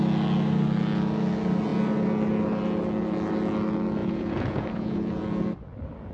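Cruise ship's horn sounding one long, low blast that cuts off suddenly near the end.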